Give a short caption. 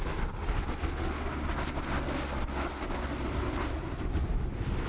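Lockheed C-130H-30 Hercules on landing approach, its four Allison T56 turboprops and propellers droning loudly as it passes low.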